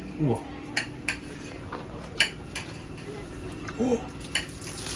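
Kitchen clatter: a scattered series of sharp clinks and taps of cutlery and dishes, a knife working on a plate among bowls, over a low steady hum.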